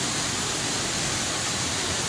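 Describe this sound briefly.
Waterfall running: a loud, steady rush of falling water.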